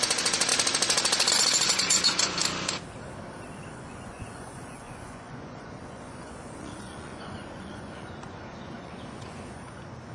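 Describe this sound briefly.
Pneumatic jackhammer driving an Oz Post steel spike anchor down through a concrete pad.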